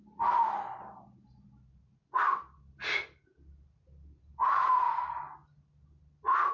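A man's hard, noisy breathing from the effort of lifting a weight: six sharp exhales and inhales about a second apart, two of them longer, at about half a second in and four and a half seconds in.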